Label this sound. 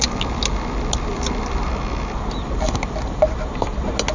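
ambience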